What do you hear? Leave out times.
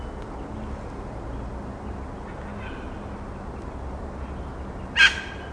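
Birds calling in the background.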